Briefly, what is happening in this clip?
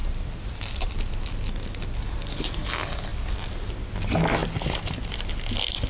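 Eggshell being chipped and peeled off an egg with a thin metal blade: faint crackling and crinkling.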